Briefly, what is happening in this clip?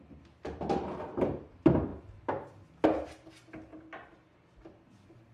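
Pool balls clacking on a pool table.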